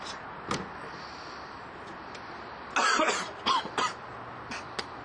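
A person coughing several times in short, loud bursts, starting about two and a half seconds in, over steady background noise. A single sharp click comes about half a second in.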